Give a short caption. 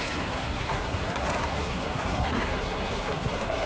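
Hoofbeats of a horse cantering on grass over a show-jumping course, with a few heavier thuds. Background voices can be heard.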